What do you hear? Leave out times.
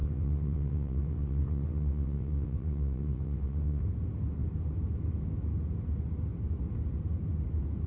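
Steady low rumble inside the cabin of an Airbus A319-131 airliner, even throughout with no sudden thumps or surges.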